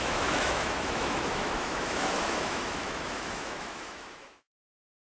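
A rushing, surf-like noise that swells in, slowly fades, and cuts off suddenly about four and a half seconds in.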